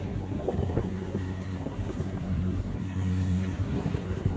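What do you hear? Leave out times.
Kubota DC-70 Plus combine harvester's diesel engine and threshing machinery running steadily as it cuts rice: a constant, even drone with a rough, noisy texture.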